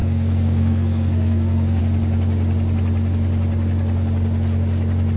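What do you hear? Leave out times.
Steady low hum of a patrol ship's engines and machinery while under way, with a few faint, short high ticks.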